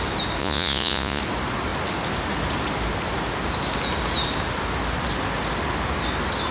Neringos sav., Lithuania - Forest Sounds
Recordist: Tamar Elene Tsertsvadze
Description: Inside Nida's forest. Birds, insects and wind passing the trees. Recorded with ZOOM H2N Handy Recorder.
3 August 2016